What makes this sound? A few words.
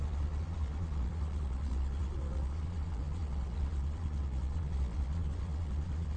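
car engine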